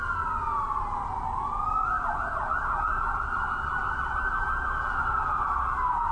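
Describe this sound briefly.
Siren wailing.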